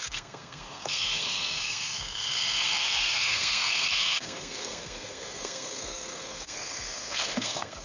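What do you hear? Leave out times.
Water spraying from a garden hose spray nozzle onto potted plants and their soil: a steady hiss that swells and fades as the spray moves from pot to pot.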